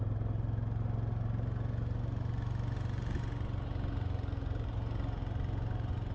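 Vehicle engine running steadily with an unbroken low hum, even in level throughout.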